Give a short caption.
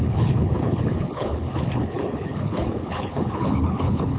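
Soap-making machinery running, with a steady mechanical rumble and irregular sharp clacks.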